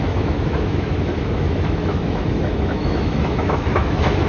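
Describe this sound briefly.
Escalator running: a steady, loud rumble with a rattle of the moving steps, heard while riding on it.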